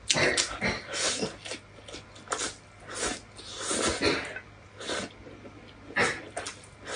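Noodles being slurped up from chopsticks in a string of short, irregular slurps, close to the microphone.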